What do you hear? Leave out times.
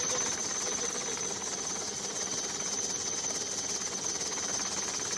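Steady helicopter rotor and engine noise heard from aboard, with a constant high whine over it.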